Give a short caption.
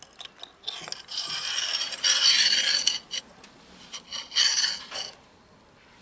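Scraping and rubbing as the plastic water-pump housing with its rubber impeller is slid down the steel driveshaft of a Yamaha 25 hp outboard's lower unit.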